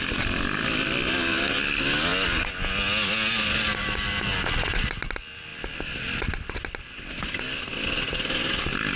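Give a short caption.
Off-road racing motorcycle engine running hard, revving up and easing off in repeated surges as it accelerates and shifts, with scattered sharp knocks and clatter.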